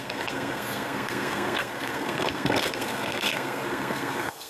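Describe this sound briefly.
1994 Duracraft DB-104 10-inch box fan running steadily on low speed, a motor hum.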